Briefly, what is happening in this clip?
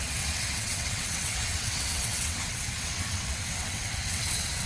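Freight cars of a long train rolling slowly past over a grade crossing: a steady rumble of wheels on rail with no pauses.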